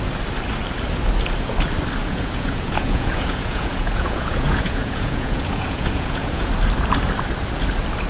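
Double-bladed kayak paddle dipping into the water stroke by stroke, with small splashes and drips off the blades, over a steady low rumble.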